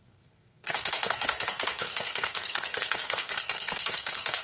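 Toy cymbal-playing monkey clashing its small cymbals in a rapid, even clatter of metallic strikes with a high ringing, starting about half a second in.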